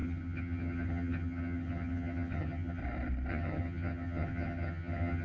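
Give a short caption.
ATV engine running steadily at trail-cruising speed, heard from a camera mounted on the machine: a loud, constant low rumble with little change in pitch.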